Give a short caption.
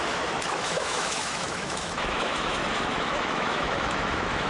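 Shallow sea water washing and sloshing at the shoreline: a steady rushing noise.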